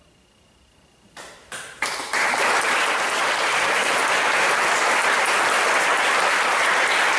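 A quiet hush, then a few scattered claps about a second in, and a second later the audience breaks into full, steady applause.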